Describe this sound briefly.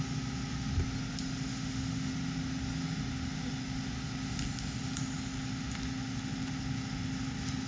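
Steady humming drone from a running machine or fan, with a few scattered light metallic clicks as a socket ratchet tightens the float-bowl nut on a lawn mower carburetor.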